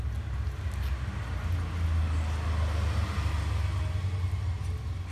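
Low steady rumble that swells about two seconds in and eases off near the end.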